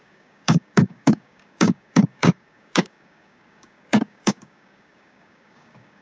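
Computer keyboard being typed on: about nine separate key presses over roughly four seconds, the last two after a short pause, typing the end of a MySQL command and pressing Enter.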